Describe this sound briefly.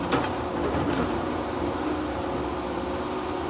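Diesel engine of a Tigercat 234B knuckleboom log loader running steadily under work, with a few sharp knocks.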